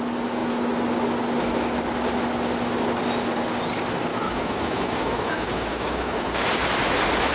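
Insects trilling steadily in a continuous, high-pitched ringing chorus.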